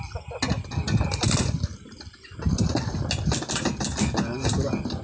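Irregular clatter of knocks and clicks as a mesh net of live rice eels is handled and tipped into a plastic crate, briefly pausing about one and a half seconds in.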